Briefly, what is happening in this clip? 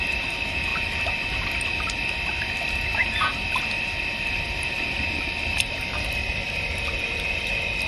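Water running steadily from a hose into a plastic tub, with light splashing as a goose dabbles its bill in the water.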